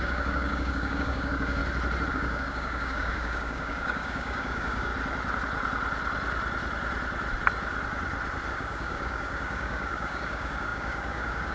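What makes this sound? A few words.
motorcycle engine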